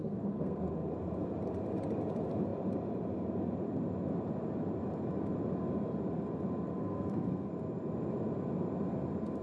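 Airliner jet engines at takeoff power, heard from inside the cabin during the takeoff run and climb-out: a steady, heavy rushing noise with a faint thin whine running through it.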